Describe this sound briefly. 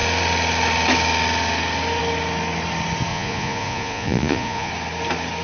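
Hitachi Zaxis 48U mini excavator's Yanmar 4TNV88 four-cylinder diesel running steadily, with a whine over it that grows louder in spells as the arm and bucket are worked, its hydraulics being tested after a control valve repair. Several sharp knocks are scattered through it.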